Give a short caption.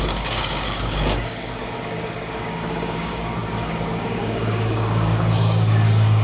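A hand chisel cutting a spinning wooden blank on a wood lathe, a rasping scrape of steel on wood.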